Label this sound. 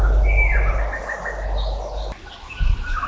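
bird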